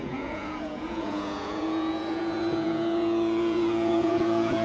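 BMW M20 straight-six engine held at high revs: one steady high engine note that climbs a little over the first two seconds, then holds and grows louder toward the end.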